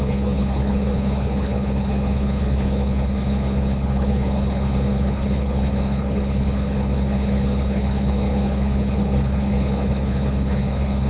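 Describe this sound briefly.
A 25-horsepower LS compact tractor's diesel engine idling, a steady low drone at an even pitch.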